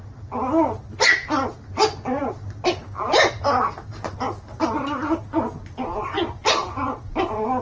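A puppy barking at its own reflection in a mirror: a rapid series of short yappy barks with brief pauses, stopping shortly before the end.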